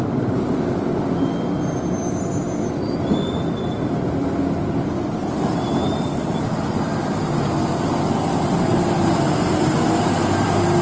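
Diesel engine of a heavily loaded Ashok Leyland lorry running steadily as the truck crawls along at walking pace.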